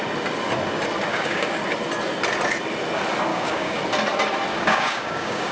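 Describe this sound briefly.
Steel ladle and tongs clinking and scraping against a wide steel karahi as chicken tikka is stirred in its gravy, over a steady noise of the gas burner and the cooking gravy.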